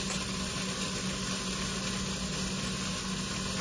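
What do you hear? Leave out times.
Beef sizzling steadily in a frying pan for beef and broccoli, over a faint low hum.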